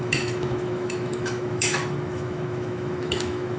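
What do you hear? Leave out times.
Metal fork clinking and scraping against a ceramic dinner plate in scattered sharp clicks.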